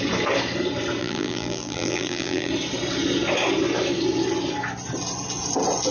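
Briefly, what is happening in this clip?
Water running in several stretches, with small knocks and clatter between them, over a steady low hum.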